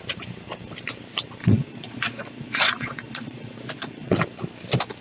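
Topps Chrome baseball cards being handled and flipped through by hand: faint scattered clicks, taps and rustles, with two duller knocks about 1.5 and 4.1 seconds in.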